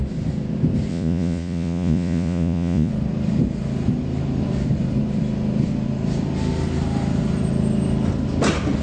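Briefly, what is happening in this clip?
Stockholm C6 metro train running and braking to a stop at a station: a steady low motor hum under rumble.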